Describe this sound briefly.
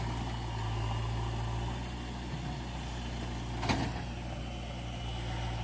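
Mahindra 595 DI Turbo tractor's four-cylinder diesel engine running steadily.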